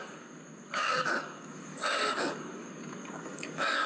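A man breathing heavily close to the microphone: four sharp, noisy breaths about a second apart, with a slightly longer pause before the last.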